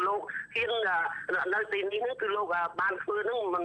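Speech only: a voice talking almost without a break.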